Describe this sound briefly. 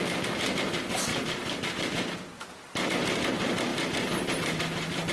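Puppy claws scrabbling on a wicker chair, with the woven wicker crackling: a rapid run of clicks in two stretches.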